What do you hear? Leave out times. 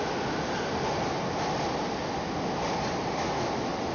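E257-series ten-car electric express train departing and accelerating past.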